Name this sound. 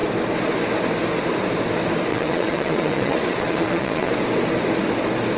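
machine hum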